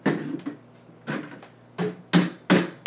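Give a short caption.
Rubber mallet knocking repeatedly on a katana's handle at the guard to work the handle loose from the blade's tang. About seven knocks come in a quick run, a few more follow after a short pause.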